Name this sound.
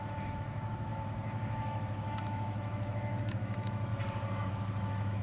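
diesel locomotive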